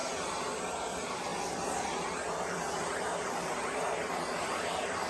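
Handheld gas torch burning with a steady rushing hiss of flame, swept over fresh epoxy to pop the air bubbles.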